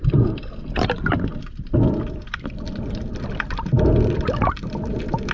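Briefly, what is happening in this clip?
Water sloshing and gurgling, with many short clicks and knocks scattered throughout.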